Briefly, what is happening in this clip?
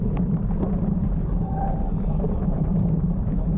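Wind buffeting the microphone of a bike-mounted action camera at race speed, over the rumble of gravel-bike tyres on a dirt road, with occasional sharp clicks and rattles from the bike.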